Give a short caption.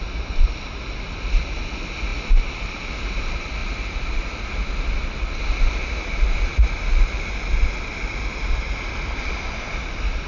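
Surf washing over the shallows of a sandy beach, a steady hiss of foam and water, with a low rumble and a few sharp bumps of wind on the microphone.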